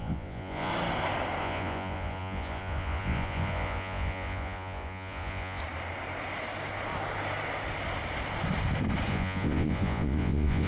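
A distant Mitsubishi Pajero's engine drones steadily under a hissing rush as it churns through snow and slush. From about nine seconds in, gusts of wind buffet the microphone and cover it.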